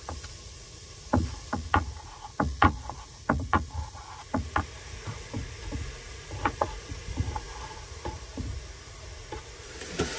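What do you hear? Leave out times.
Kitchen knife knocking on a wooden cutting board as an onion is cut.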